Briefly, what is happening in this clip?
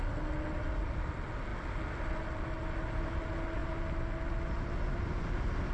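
Lyric Graffiti e-bike's electric motor whining as it rides at speed.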